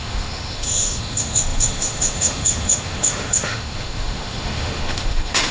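A small bird calling a quick run of about a dozen high, short chirps, roughly four a second, for a few seconds. A brief noisy rush follows near the end.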